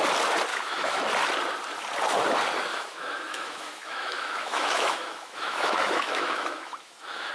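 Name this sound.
movement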